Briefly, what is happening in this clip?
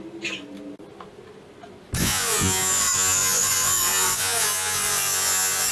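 Power tools working wood in a string of short takes. A few light clacks of thin wooden sticks being handled come first.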